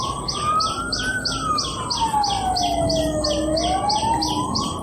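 Fire engine siren wailing faintly in one slow cycle: it rises, falls for about two seconds, then climbs again near the end.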